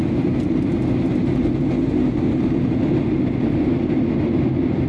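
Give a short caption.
Airbus A320-family airliner's jet engines at takeoff thrust heard inside the cabin over the wing, a loud steady rumble through the takeoff roll, liftoff and initial climb.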